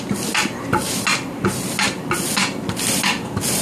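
Rolling pin with wooden handles being rolled back and forth over ground meat on parchment paper: a quick, uneven run of short clicks and knocks, about three a second, over a rubbing sound.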